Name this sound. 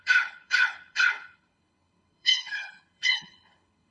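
puppy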